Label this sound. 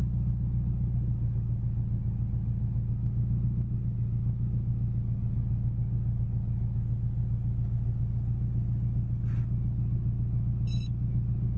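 car engine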